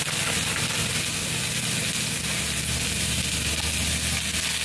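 Diced potatoes, peppers and onions sizzling in an oiled nonstick frying pan on low heat: a steady hiss with small crackles.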